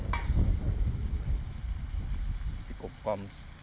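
Crispy pork and chillies sizzling in a pan over an open wood fire, under a low rumble that eases after about two seconds.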